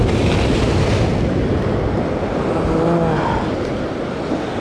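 Sea surf breaking and washing against the concrete blocks of a breakwater, with wind buffeting the microphone; the surge is loudest at the start.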